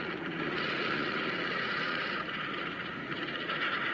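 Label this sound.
propeller aircraft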